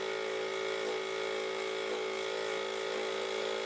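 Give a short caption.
Cordless 12-volt DeWalt impact driver hammering steadily without pause as it struggles to drive a large screw into a 4x4.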